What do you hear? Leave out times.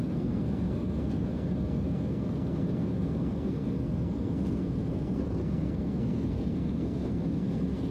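Steady cabin noise inside an Embraer E175 airliner in flight: the even rush of air and drone of its GE CF34 turbofan engines, with a few faint steady hums on top.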